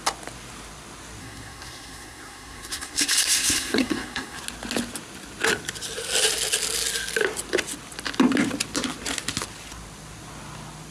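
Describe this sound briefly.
Hands handling plastic toys and containers over slime trays: several sharp plastic clicks and taps.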